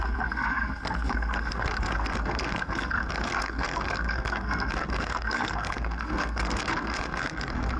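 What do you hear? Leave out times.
Mountain bike ridden down a rocky singletrack: wind buffeting the bike-mounted camera's microphone in a steady low rumble, with the bike clattering and rattling over bumps throughout.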